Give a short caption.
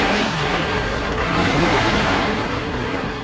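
TM MX 250 Fi motocross bike's single-cylinder engine revving up and down as it is ridden hard around the track.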